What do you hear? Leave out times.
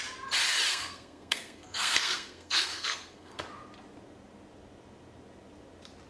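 Cordless drill run in short bursts to open and close its keyless chuck while the drill bit is changed, the chuck ratcheting as it is spun.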